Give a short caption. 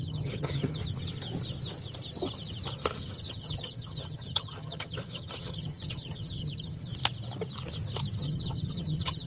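Close-up eating sounds: fingers mixing rice on a steel plate, chewing and lip smacks heard as scattered soft clicks. Behind them runs a quick, high chirping that repeats throughout.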